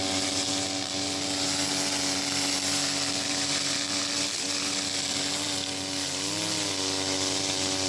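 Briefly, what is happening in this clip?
Husqvarna 542RBS backpack brush cutter's 42cc two-stroke engine running at high revs while its 2.4 mm square trimmer line cuts through thick grass, with a steady hiss. The engine note dips briefly and comes back up several times.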